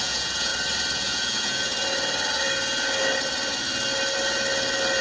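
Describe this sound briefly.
Parkside PKBM 1800 A1 core drill (1800 W) running steadily under load, its core bit grinding dry into a concrete slab: a continuous loud hiss with steady whining tones.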